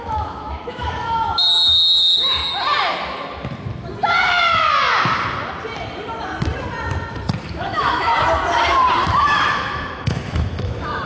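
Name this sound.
ball bounce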